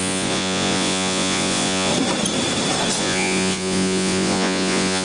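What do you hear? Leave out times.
Steady hissing of banknote packaging machinery.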